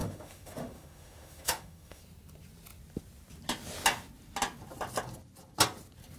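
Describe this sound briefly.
A 1/4-inch nut driver working screws out of a front-load washer's sheet-metal lower access panel.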